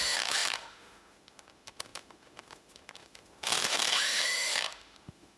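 Cordless impact driver backing out 8 mm valve-cover bolts on an ATV engine. One run stops under a second in; a second run comes midway, hammering for about a second with a rising motor whine. A few light clicks near the end.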